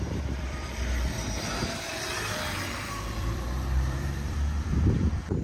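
A motor vehicle driving past on a wet street, the rumble of its engine and tyres swelling towards the middle and then easing off.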